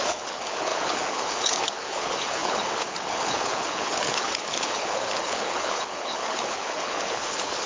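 Dry leaves and sticks rustling and crackling as a stick-and-leaf debris shelter is being built, with scattered sharp twig clicks, a cluster of them near the end.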